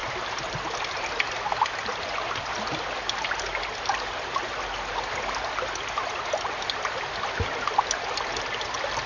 Sound of water, Small streams, Streams and Drop
Zoom H2n MS+XY
Puli Township, Nantou County, Taiwan, 28 April 2016, ~10:00